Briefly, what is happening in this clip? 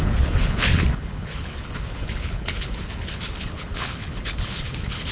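Footsteps crunching through dry leaf litter, with the trekking pole tips dragging and scraping behind.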